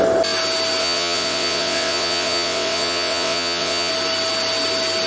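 Canister vacuum cleaner running on carpet: loud at first, then abruptly quieter less than half a second in, continuing as a steady whine.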